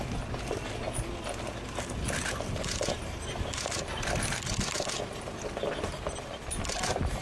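Komatsu Light Armored Vehicle moving slowly, its diesel engine running low under short metallic clatters and jingles from its snow-chained tyres rolling over gravel and mud.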